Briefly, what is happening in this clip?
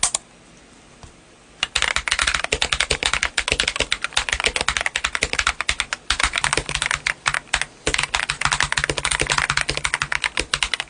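Fast continuous typing on a modded LK67 mechanical keyboard with Akko CS White switches and SA-profile PBT keycaps mounted on a polycarbonate plate: a rapid stream of key clicks and bottom-outs with a few short pauses.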